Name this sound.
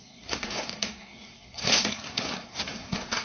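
plastic packet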